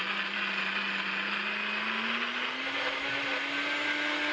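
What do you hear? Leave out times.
NutriBullet personal blender running, grinding dry Flamin' Hot Cheetos into crumbs with a steady motor hum and gritty whirring.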